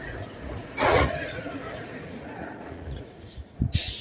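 A Ural truck's engine running at idle, with a short burst of hiss about a second in and a couple of sharp thumps near the end.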